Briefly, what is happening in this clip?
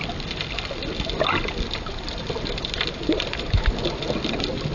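Underwater sound picked up by a GoPro in its waterproof housing: muffled water movement and bubbling with scattered sharp clicks throughout.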